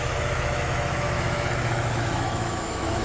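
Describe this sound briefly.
NOHAB-built GM diesel-electric locomotives (DSB MX and MY classes) approaching at the head of a freight train.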